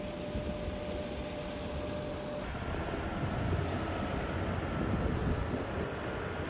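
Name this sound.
construction machinery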